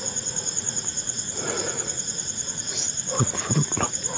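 Crickets chirping in a steady, fast, even high-pitched trill, with a few soft knocks about three and a half seconds in.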